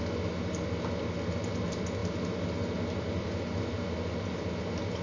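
Kitchen tap running a thin, steady stream of water into a stainless steel sink.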